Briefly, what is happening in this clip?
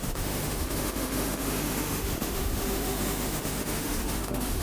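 Loud steady hiss with a constant low hum underneath, with a couple of faint clicks.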